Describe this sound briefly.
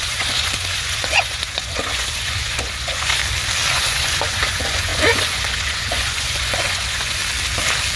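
Pieces of bear-foot meat sizzling in a hot wok while a metal spatula stirs and turns them, with frequent clicks and scrapes of the spatula against the pan.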